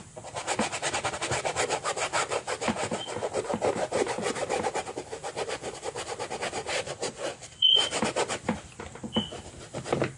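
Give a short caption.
Paintbrush scrubbing acrylic paint across a canvas in quick repeated strokes, a dry rubbing sound with short pauses.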